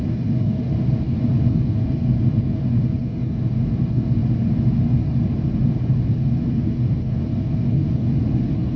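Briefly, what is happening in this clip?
Jet airliner cabin noise on the descent: a steady low roar of engines and rushing air, heard through the cabin window.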